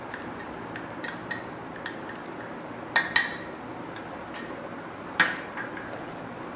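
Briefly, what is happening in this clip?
A spoon and a small bowl clinking against the rim of a glass mixing bowl as powdered sugar is scraped and tapped out. A few sharp clinks ring briefly, with lighter ticks between them.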